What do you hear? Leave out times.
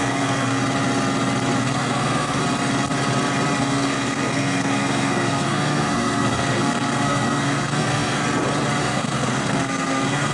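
Snowmobile engine running steadily at trail speed, heard from on board the sled, its pitch wavering slightly.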